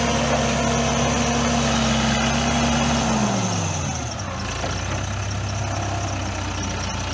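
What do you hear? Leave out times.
Ford Versatile 276 tractor's four-cylinder diesel engine running at a steady, fast speed.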